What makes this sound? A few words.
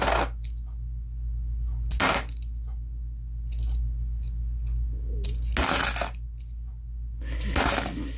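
coins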